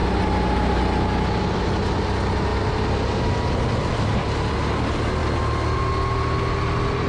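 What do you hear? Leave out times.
Sodi RT10 kart's Honda GX270 single-cylinder four-stroke engine running on track.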